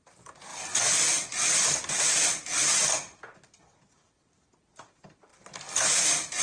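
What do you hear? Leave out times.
Silver Reed SK860 knitting machine carriage sliding back and forth over the needle bed, each pass a rasping swish that knits one row on a small group of needles.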